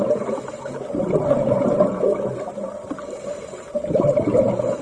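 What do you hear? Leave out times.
Scuba diver's breathing heard underwater.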